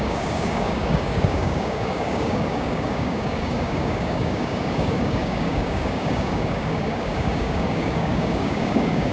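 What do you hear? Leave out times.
Container freight train's wagons rolling past at speed: a steady noise of wheels on rails with a few louder knocks.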